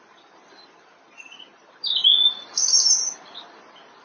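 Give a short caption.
European robin singing: scattered faint high chirps.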